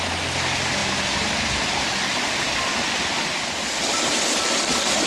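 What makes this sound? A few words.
stream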